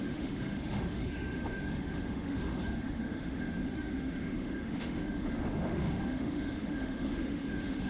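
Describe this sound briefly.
Container train's loaded flat wagons rolling past at close range: a loud steady rumble with scattered sharp wheel clicks over the rails.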